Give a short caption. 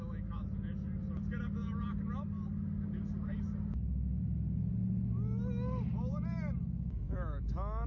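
A man talking over the steady engine and road drone inside the cabin of a 1972 Mazda RX-2 with a swapped Gen V L83 5.3-litre V8, cruising at highway speed.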